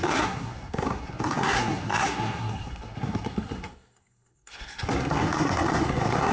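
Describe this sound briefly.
Yamaha dirt bike engine running while the throttle is blipped in short revs.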